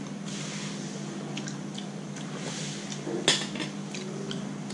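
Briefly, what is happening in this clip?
Dungeness crab being eaten by hand: scattered small clicks and crackles of shell and of fingers picking over the plate, with wet chewing sounds.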